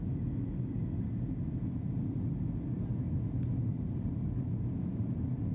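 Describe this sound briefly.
Boeing 757 cabin noise during the descent to landing: the twin turbofan engines and the airflow past the fuselage make a loud, steady low rumble inside the cabin, with a faint high steady whine above it.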